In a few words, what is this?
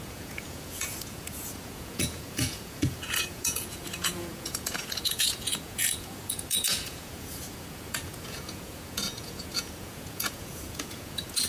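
metal gear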